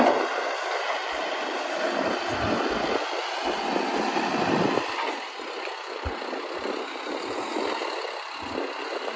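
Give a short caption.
John Deere 310K backhoe loader's four-cylinder diesel engine running as the machine drives across gravel.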